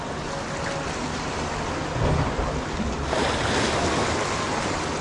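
Small sea waves washing and splashing against the base of a concrete breakwater, with wind buffeting the microphone. A low thump comes a little over two seconds in, and a louder splashing rush of water follows about a second later.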